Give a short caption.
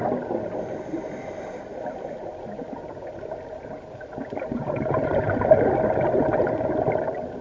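Scuba diver breathing through a regulator, heard underwater.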